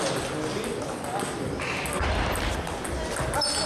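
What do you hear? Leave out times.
Table tennis balls clicking and pinging on tables and bats from rallies elsewhere in a sports hall, over a background of chatter.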